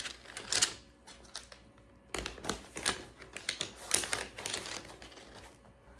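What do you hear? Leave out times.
Fabric rustling and the cot's frame elbows and poles clicking and rattling as a folded ultralight backpacking cot is rolled up by hand.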